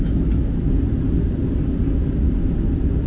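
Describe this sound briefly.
Steady low rumble and hiss of the cabin air supply in an Airbus A320 cabin.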